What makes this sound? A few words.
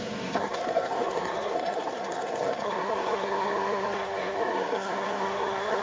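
deburring spindle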